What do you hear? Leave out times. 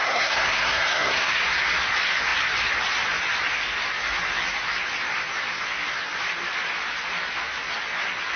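Crowd applauding.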